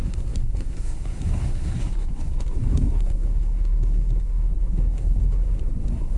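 Steady low road rumble of a moving vehicle heard from on board, with wind buffeting the microphone.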